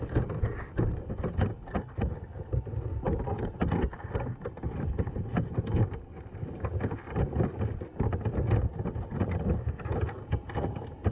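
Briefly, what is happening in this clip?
Underwater sound through a submerged camera's housing: a steady low rumble of moving water with constant crackling and clicking.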